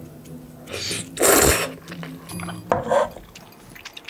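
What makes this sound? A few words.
slurping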